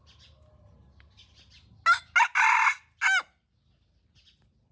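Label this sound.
rooster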